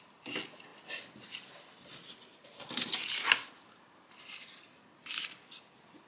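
Folded cotton fabric and a cardboard bow template being handled and slid into place on a work surface: a series of short scraping, rustling handling noises, the loudest about three seconds in.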